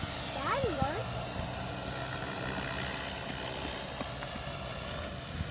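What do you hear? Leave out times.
Align T-Rex 500 electric RC helicopter flying, its steady high whine from motor and drivetrain over the whir of the rotor blades.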